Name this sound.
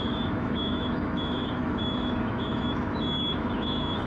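bollard buzzer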